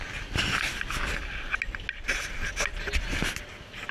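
Busy shopping-mall crowd ambience, a steady murmur of voices and footsteps in a large echoing hall, overlaid by rubbing and several sharp knocks from handling of a hand-held camera as it is turned and carried.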